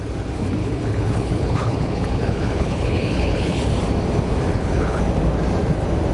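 Steady rushing air noise in the cabin of an Airbus A380 on the ground: the cabin air-conditioning and ventilation running.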